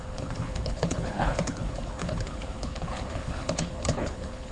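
Typing on a laptop keyboard: irregular light key clicks over a steady low hum.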